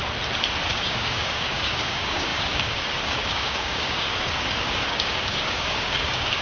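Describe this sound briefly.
Steady rain falling, a continuous even hiss. A few brief clicks stand out over it.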